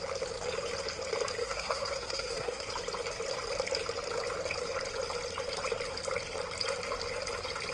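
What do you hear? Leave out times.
Water from a small homemade cement fountain pouring in thin streams from three PVC pipe spouts and splashing steadily into the water-filled basin below.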